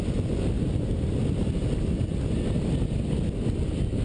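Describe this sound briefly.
Wind rushing over a camera microphone mounted on a hang glider in flight: a steady, low rush with no breaks.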